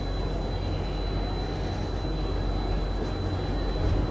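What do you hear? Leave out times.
Chairlift running through its boarding terminal: a steady mechanical rumble of the haul rope and chairs passing over the station wheels, with a thin high whine and occasional clicks.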